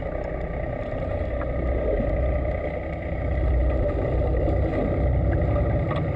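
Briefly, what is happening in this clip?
Muffled underwater sound through an action camera held below the surface beside a fishing boat: a dense low rumble of water and the boat's outboard motors, with a few sharp knocks.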